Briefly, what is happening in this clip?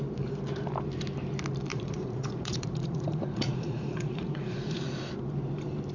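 Cooked crawfish shells cracking and snapping in many sharp clicks as they are peeled by hand, mixed with close chewing and biting. A steady low hum runs underneath.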